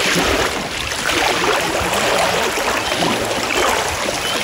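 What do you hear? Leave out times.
Small lake waves lapping and splashing against a wooden dock, in irregular slaps.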